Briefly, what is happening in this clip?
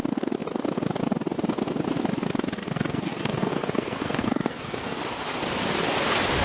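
Aircraft rotor noise on a carrier flight deck: a loud, continuous rush with a fast beating, as a V-22 Osprey tiltrotor hovers close by and a helicopter's rotors turn on deck.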